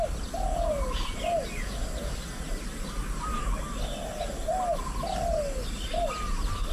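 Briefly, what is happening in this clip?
Doves cooing in repeated short phrases of a few falling notes, with smaller birds chirping higher up and a steady low rumble underneath.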